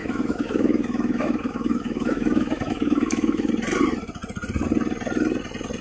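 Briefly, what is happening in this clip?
Motorcycle engine running as the bike rides along a rough dirt track.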